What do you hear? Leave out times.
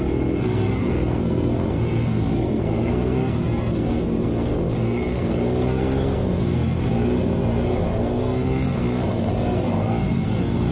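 Small moped engine running while riding.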